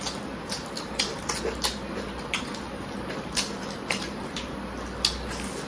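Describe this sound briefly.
Close-up eating sounds of two people eating rice and curry by hand: chewing and mouth smacks with many irregular sharp clicks, and fingers mixing food on the plates.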